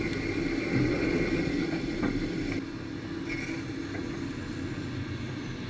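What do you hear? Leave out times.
Gleaner combine harvester running alongside with its unloading auger pouring grain into a grain cart: a steady mechanical hum and rush of grain.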